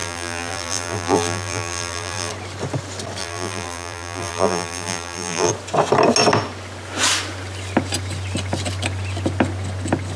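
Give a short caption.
Light metallic clicks and taps of clutch steels and friction plates being handled and seated in a motorcycle clutch basket, with rubber gloves rubbing, over a low steady hum.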